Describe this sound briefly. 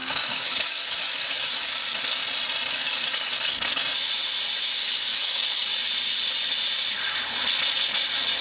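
Open RV kitchen faucet spitting compressed air and water spray: a loud, steady hiss as the water lines are blown clear for winterizing.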